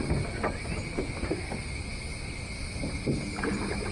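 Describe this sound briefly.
Scattered knocks and clunks of handling in a johnboat.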